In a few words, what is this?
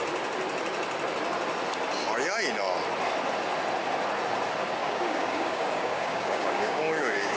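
escalator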